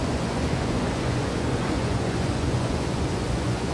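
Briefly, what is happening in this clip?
Mountain stream rushing over rocks, a steady wash of water noise.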